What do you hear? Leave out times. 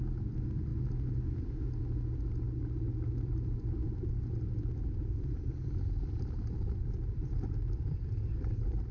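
Steady low wind noise buffeting the microphone of a bike-mounted camera while cycling along a street, with traffic noise.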